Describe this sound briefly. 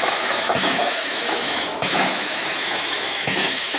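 Pneumatic piston filling machine cycling.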